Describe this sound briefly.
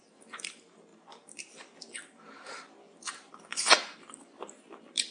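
Close-miked eating: fingers squishing rice and fish curry together, with irregular wet clicks, chewing and lip smacks.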